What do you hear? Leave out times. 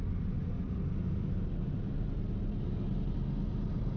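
A vehicle running steadily, a loud low rumble with a constant hum.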